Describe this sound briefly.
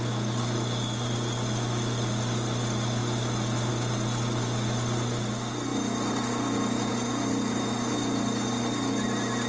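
12-inch Atlas lathe running under power, its motor and drive giving a steady hum while a boring bar cuts the bore of a part spinning in the chuck.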